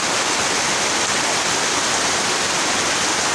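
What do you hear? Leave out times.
Heavy rain falling onto fast-flowing muddy floodwater.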